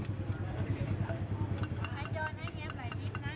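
Street-stall voices talking over a steady low engine hum, with scattered light clicks and taps.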